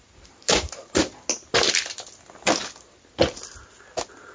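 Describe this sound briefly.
Footsteps crunching on gravel and rock: a string of irregular, sharp steps, some with a short scrape.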